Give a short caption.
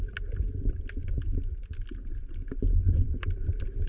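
Underwater noise picked up by a submerged camera: a steady low rumble of moving water with many scattered faint clicks and crackles.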